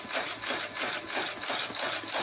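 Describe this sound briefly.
Famas 224 TK sole-stitching sewing machine stitching a shoe upper to its sole in several runs of rapid, even needle strokes, stopping briefly between runs, with a steady hum carrying on through the pauses.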